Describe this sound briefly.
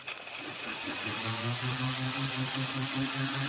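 Jeweler's flex-shaft rotary handpiece smoothing the inside of a ring shank to take out file marks. After a quiet start and a click.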